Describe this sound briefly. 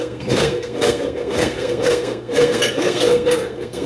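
Handheld drum auger at work in a tub's overflow and drain pipe: the steel snake cable rattling, scraping and knocking irregularly as it is turned and fed, trying to find its way past the bend into the drain.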